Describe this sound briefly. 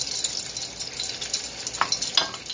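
Steady crackling sizzle of chicken frying in hot oil.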